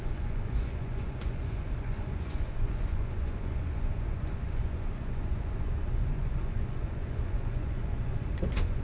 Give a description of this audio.
from Banqiao Station to Wanhua Station, Sony PCM D50 + Soundman OKM II